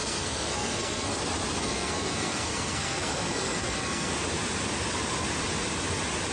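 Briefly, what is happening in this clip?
Steady rushing of a waterfall.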